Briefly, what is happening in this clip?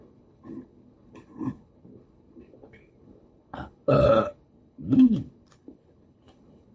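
Close-up eating sounds: spoon and fork clinking and scraping on ceramic plates and a bowl, with chewing and mouth noises.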